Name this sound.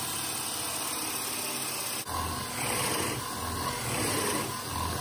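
cordless drill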